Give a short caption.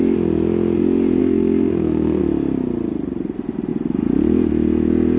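Yamaha MT15's single-cylinder engine running through an SC Project full-system exhaust while riding.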